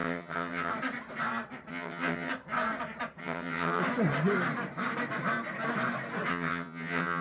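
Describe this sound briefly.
A flock of penned domestic ducks quacking loudly and without a break, many calls overlapping.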